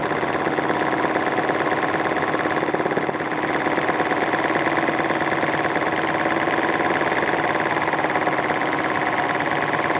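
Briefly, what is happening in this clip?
Sewing machine running fast and steadily.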